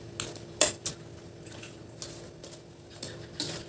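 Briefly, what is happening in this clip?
Metal kitchen tongs clicking and scraping against ceramic plates in irregular sharp taps as fried banana slices are turned in sugar. A faint steady hum runs underneath.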